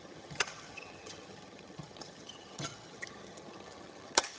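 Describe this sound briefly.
Badminton rally.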